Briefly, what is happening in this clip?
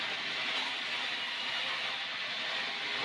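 Sawmill saw cutting sengon timber into beams, a loud, steady, even noise without breaks.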